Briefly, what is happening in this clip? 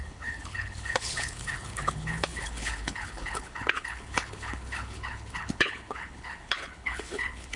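Domestic fowl calling.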